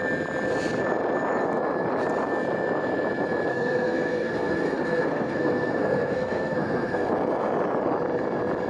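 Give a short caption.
Metro Board electric skateboard's motor whining at two steady pitches over the steady roar of its wheels rolling on asphalt, carrying a rider uphill.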